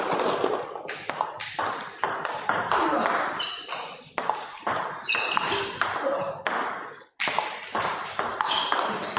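Table tennis rally: a fast run of sharp clicks as the celluloid ball is struck by the rubber paddles and bounces on the table, with a short break about seven seconds in. A few brief high squeaks of shoes on the court floor come between the hits.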